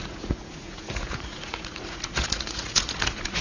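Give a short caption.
Thin Bible pages being leafed through by hand: faint, scattered rustles and crinkles.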